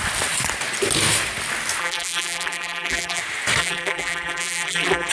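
BMX bike rolling on a concrete floor, with about half a dozen sharp knocks and clacks as its wheels drop back onto the concrete and the frame rattles.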